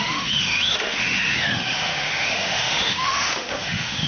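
Radio-controlled UTV trucks racing over loose gravel: their motors whine up and down with the throttle over the crunch of tyres on gravel, with a couple of sharp knocks near the end.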